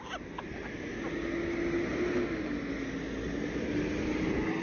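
Semi-truck approaching and passing close by on the street, a steady engine and road drone that grows louder over the first couple of seconds and then holds.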